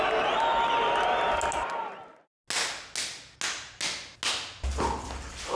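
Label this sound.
percussive hits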